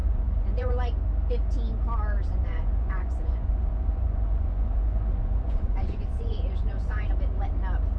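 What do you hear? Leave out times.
Cabin noise of a gas Class A motorhome cruising at highway speed: a loud, steady low rumble of engine and road.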